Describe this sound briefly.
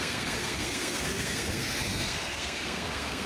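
Street traffic: vehicles passing one after another in slow swells over a steady low rumble.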